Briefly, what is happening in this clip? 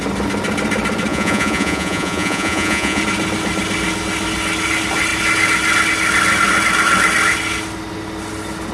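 Metal lathe turning a cast brake cylinder, the motor and spindle running steadily throughout.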